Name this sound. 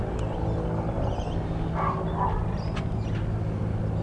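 duck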